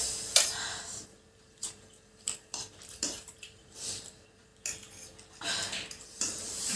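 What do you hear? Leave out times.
Two people eating noodles with forks from plastic plates: short hissy slurps of noodles and the clicks and scrapes of forks against the plates, coming in irregular bursts.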